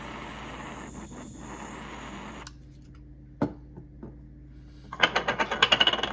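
Butane torch flame hissing steadily as it lights the cocktail smoker's wood chips, then cutting off abruptly just under three seconds in. A sharp knock follows, then a quick run of small clicks near the end.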